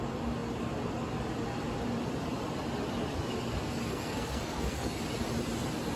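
Tokaido Shinkansen bullet train moving slowly past the platform: a steady rumble of wheels and running gear with a faint constant hum.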